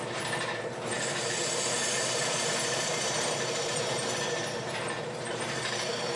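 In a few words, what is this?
wood lathe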